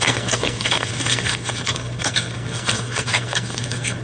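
Light clicks and rustles of a plastic foundation tube being handled and slipped back into its thin cardboard box, scattered irregularly, over a faint steady low hum.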